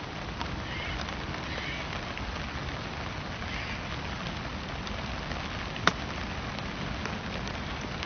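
Steady hiss of rain, with one sharp click about two-thirds of the way through: a sand wedge striking the golf ball on a short chip shot.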